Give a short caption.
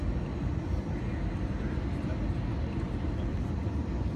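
Steady engine and airflow noise inside a passenger aircraft's cabin during its descent to land, a constant low rumble with no distinct events.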